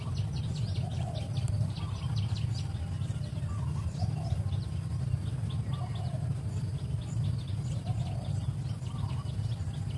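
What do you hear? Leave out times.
Outdoor ambience of birds calling.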